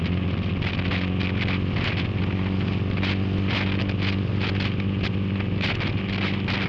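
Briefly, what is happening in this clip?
Honda Grom MSX125's 125 cc single-cylinder engine, heard on board.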